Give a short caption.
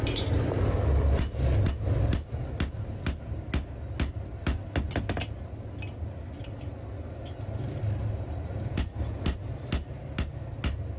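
Blacksmith's hand hammer forging an axe head on a steel anvil.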